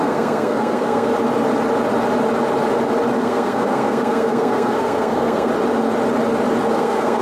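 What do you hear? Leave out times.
Steady drone of a Diamond DA40's piston engine and propeller in cruise flight, heard inside the cockpit.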